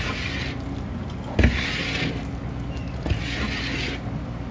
Twenty cents winter melon tea 兩角銀冬瓜茶 - Stirring an cooking
Shop owner stirring and cooking the winter melon. 老闆攪拌熬煮冬瓜